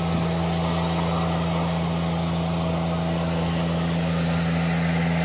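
Engine idling steadily: an even low hum that does not change.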